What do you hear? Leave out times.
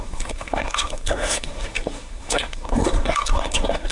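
Close-miked eating of luosifen rice noodles in spicy broth: wet slurping of the noodles and chewing with mouth smacks, with a few louder slurps along the way.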